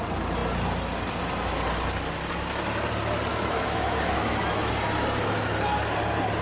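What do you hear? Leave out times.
A police van's engine running as it drives off.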